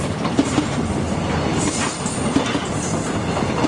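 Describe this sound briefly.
A diesel-hauled passenger train rolling past at speed.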